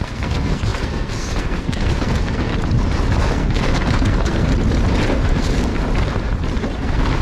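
Mountain bike descending a dirt singletrack at speed: wind buffeting the GoPro Hero 8's microphone in a constant low rumble, over the hiss of tyres on dirt and gravel and frequent sharp clicks and rattles from the chain and bike over bumps.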